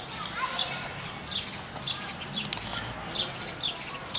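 Small bird chirping over and over in short falling chirps, about two a second. A brief loud burst of hiss comes just after the start.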